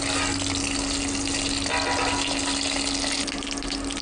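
Stuffed capsicums frying in mustard oil in a kadai, a steady sizzle, with a brief metal clatter about two seconds in as the lid is lifted off. A steady low hum runs underneath.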